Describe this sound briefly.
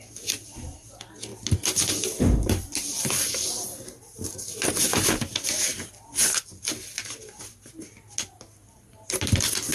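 Sheet of origami paper being folded by hand on a wooden tabletop. It is creased diagonally into a triangle, with short irregular rustles and scrapes as fingers press the folds flat, separated by pauses.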